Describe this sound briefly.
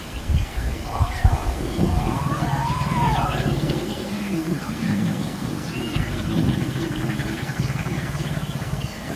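Lion cubs growling low as they jostle one another to suckle.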